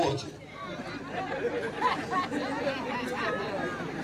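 Speech: a man's voice briefly at the start, then quieter voices of people talking among a crowd.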